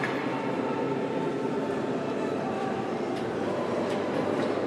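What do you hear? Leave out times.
A choir of many voices singing together, holding overlapping sustained notes.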